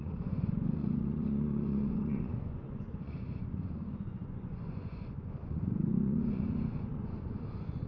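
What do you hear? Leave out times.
Riding a Vespa Primavera S 150 scooter in town traffic: steady wind and road rumble, the scooter's automatic engine so quiet that hardly any hum is heard.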